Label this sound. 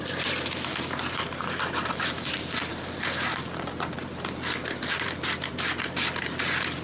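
scissors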